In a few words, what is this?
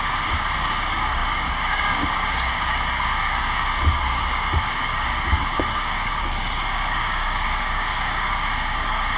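go-kart engine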